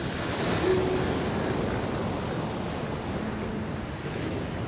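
Ocean surf breaking on a beach, a steady rushing wash of waves, with some wind.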